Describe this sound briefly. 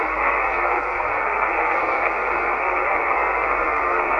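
Icom IC-7300 HF transceiver's receiver audio tuned just above the CB band near 27.4 MHz: a steady hiss of band noise held within the radio's narrow audio passband, with a few brief dips in level.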